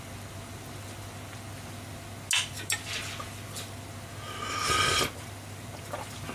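A metal ladle clinks sharply against a pan of simmering onishime, followed by a smaller knock, then a brief watery sound about four and a half seconds in as broth is worked with the ladle. A low steady hum runs underneath.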